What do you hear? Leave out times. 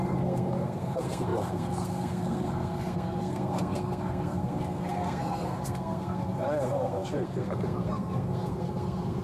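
Steady hum of an airliner cabin's air system with two held tones, under the chatter of boarding passengers.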